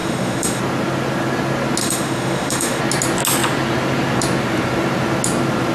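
Computer keyboard keys and mouse buttons clicking, about eight scattered taps with the loudest about three and a half seconds in, over a steady low hum.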